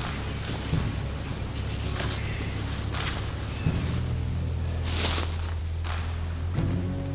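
Steady high-pitched drone of a summer insect chorus, with footsteps swishing through leaf litter and brushing undergrowth now and then.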